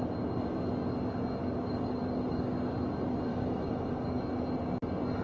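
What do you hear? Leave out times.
Diesel generator sets of an Indian Railways end-on-generation (EOG) power car running at a steady drone, with a constant low hum and a faint high whine above it.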